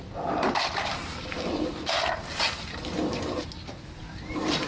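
Steel shovel scraping and scooping through a hand-mixed pile of wet concrete on the ground: several separate scrapes.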